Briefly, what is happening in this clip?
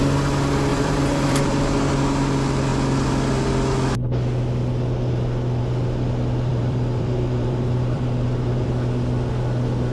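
Ski plane's propeller engine running steadily at low power as the plane taxis on snow, a constant low drone.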